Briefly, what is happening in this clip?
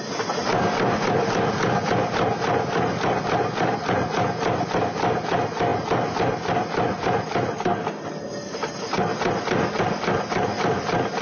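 Blacksmiths' hammers striking hot steel on an anvil while forging a pair of tongs.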